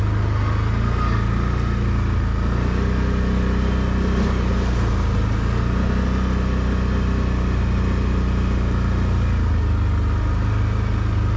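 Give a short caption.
ATV engine running under way, its revs rising and falling with the throttle.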